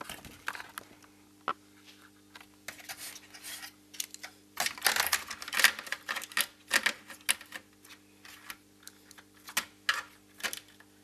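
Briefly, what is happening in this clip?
Irregular clicks, taps and light rattles of a circuit board, cable connectors and a screwdriver being handled and fitted in a sheet-metal receiver chassis, with a faint steady hum underneath.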